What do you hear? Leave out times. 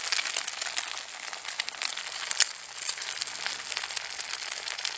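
Diced potato, sausage meat and onion frying in a cast iron skillet over a wood-burning hobo stove as eggs are cracked into the pan.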